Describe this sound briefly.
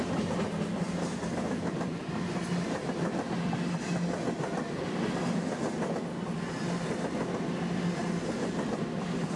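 CN freight train led by SD70I 5625 and C40-8M 2418 sounding its air horn as it approaches: a long blast that starts suddenly and fades away.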